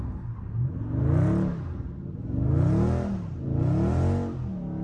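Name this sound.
car engine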